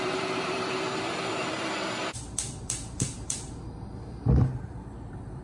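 Electric meat grinder running steadily as it minces raw chicken, stopping abruptly about two seconds in. Then four sharp clicks, about a third of a second apart, followed by a single low thump.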